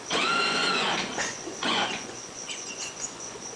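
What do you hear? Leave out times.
Ride-on toy train running on its track, giving short rising-and-falling whines in groups of two to four, with quieter stretches between.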